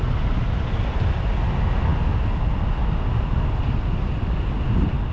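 Wind buffeting the microphone of a camera on a moving bicycle: a steady, loud, low rumble.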